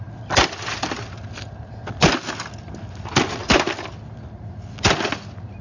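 A baseball bat smashing a broken flat-screen TV, about half a dozen separate hard blows cracking its plastic casing, one to two seconds apart with a quick double blow in the middle.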